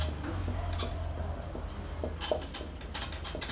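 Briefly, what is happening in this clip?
Marker pen writing on a whiteboard.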